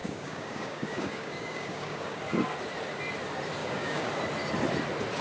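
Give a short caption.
Freight train cars rolling past, wheels clicking steadily over the rail joints.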